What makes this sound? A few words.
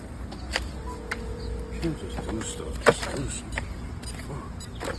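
background noise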